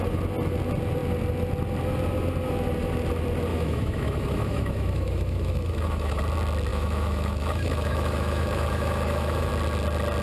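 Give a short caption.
ATV engine running while riding along a rough trail, with a steady low drone and a pitch that rises and falls gently with the throttle.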